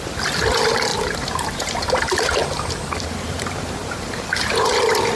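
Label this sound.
pool water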